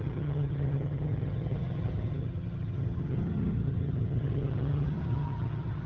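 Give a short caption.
Scania R580's 16.4-litre V8 diesel engine pulling a loaded low-loader away under load, its low note rising and dropping back several times as it gathers speed. Surrounding road traffic runs beneath it.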